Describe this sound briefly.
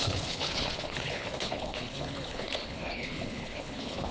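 Cross-country mountain bikes riding through a muddy forest section one after another: tyre noise in mud and dirt and the rattle of the bikes, with a few sharp clicks and knocks.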